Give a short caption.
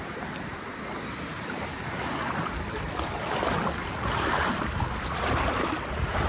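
Wind buffeting the microphone over the rush of river water.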